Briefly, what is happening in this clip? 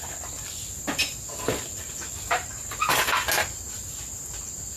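Steady high-pitched insect chorus.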